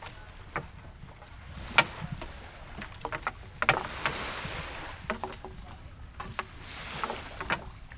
Sound effects > Human sounds and actions
250821 071947 PH Fisherman folding fishnet in bangka
Fisherman folding fishnet in a Bangka. I made this recording in the morning, in Tacligan (near San Teodoro, Oriental Mindoro, Philippines), while a fisherman was folding a fishnet in his Bangka (small wooden outrigger canoe), in order to be ready to go fishing. In the background, sea waves, cicadas, some birds, and sounds from the surroundings. Recorded in August 2025 with a Zoom H5studio (built-in XY microphones). Fade in/out applied in Audacity.
Philippines, sea, beach, voices, men, cicadas, people, fisherman, boat, fish, atmosphere, children, fisher, fishing, fishnet, morning, soundscape, waves, birds, fishermen, Tacligan, village, Bangka, field-recording, ambience